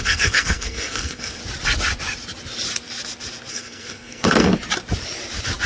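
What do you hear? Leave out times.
Microfiber cloth wiping down vacuum-formed plastic magazine holders in quick rubbing strokes.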